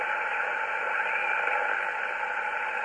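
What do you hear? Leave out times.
Kenwood TS-530S HF transceiver's receiver hissing with band noise through its speaker as it is tuned across the 7 MHz band; no station comes through.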